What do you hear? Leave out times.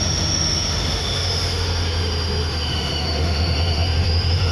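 Indian Railways diesel locomotive hauling a train slowly past on a curved track. Its low engine drone grows louder as it comes near.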